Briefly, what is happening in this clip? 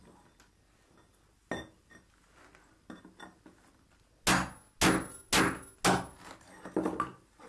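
Broken concrete and rubble of a torn-up floor being handled, with scattered knocks and scrapes.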